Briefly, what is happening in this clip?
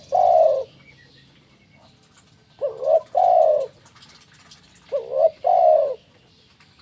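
Spotted dove cooing.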